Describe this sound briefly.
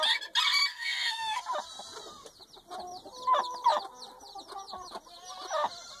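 Chickens calling and clucking.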